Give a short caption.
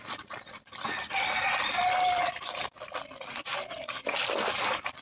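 Cream boiling down into ghee in a steel pan, frothing with many small pops and sputters, while a steel ladle stirs and scrapes through it.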